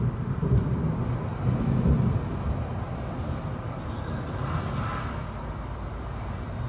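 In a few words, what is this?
wind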